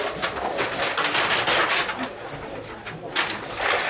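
Sheets of paper rustling and flapping, with several sharp snaps, against low wordless murmuring or cooing sounds from the performers' mouths.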